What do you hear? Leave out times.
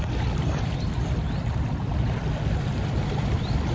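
Wind buffeting the microphone in a low, uneven rumble over small waves lapping against shoreline rocks, with a few faint short high chirps now and then.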